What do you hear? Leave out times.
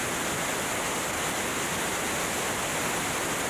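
Steady rushing wind noise from the airstream over an externally mounted camera's microphone on a Cessna 205 in cruise flight at about 175 mph. It is an even, unbroken hiss with no distinct engine or propeller tone standing out.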